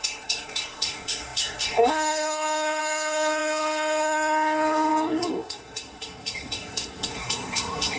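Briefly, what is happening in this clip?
EMD GP9 diesel locomotive sounding its multi-chime air horn in the grade-crossing pattern: long, long, short, long.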